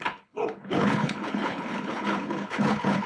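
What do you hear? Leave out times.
Markers rattling and clattering inside an orange five-gallon plastic bucket as it is shaken to mix them.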